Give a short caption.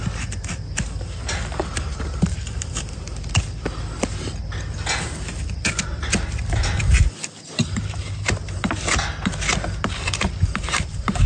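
A farrier's hoof knife paring a horse's hoof: a long run of short scraping cuts and clicks at an uneven pace, over a low steady rumble.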